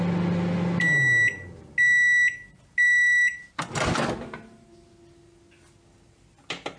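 Microwave oven finishing its run: the hum winds down, then three beeps about a second apart, each lasting about half a second. About three and a half seconds in, the door opens with a loud clunk, followed by a couple of faint clicks near the end.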